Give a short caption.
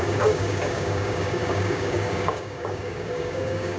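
Wooden spatula stirring and scraping baby squid around a stainless steel wok as it fries, with a steady sizzle and irregular knocks of the spatula against the pan.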